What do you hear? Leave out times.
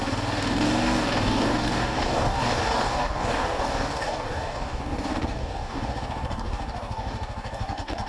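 Kawasaki KLR650 single-cylinder engine running at low speed on rough trail.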